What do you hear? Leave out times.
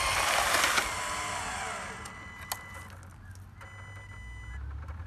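Electric dump-bed hoist of a radio-controlled Western Star dump truck whining as it tips the bed up, its pitch shifting under the load.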